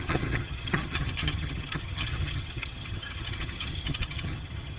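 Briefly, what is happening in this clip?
Diggler dog scooter rolling fast over a rough dirt and mud track: a steady rumble of tyres on the ground, with many sharp rattles and knocks as the frame and brakes jolt over bumps.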